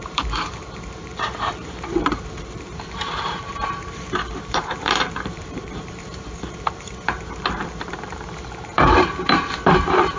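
Light clicks, taps and clatter of aluminium USGI AR-15 magazines, plastic followers and tools being handled and set down on a tabletop, with a few louder knocks about eight and a half seconds in.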